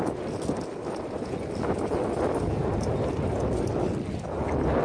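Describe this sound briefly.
Hooves of a ridden horse clip-clopping along a dirt and grass track at a walk, with wind buffeting the microphone.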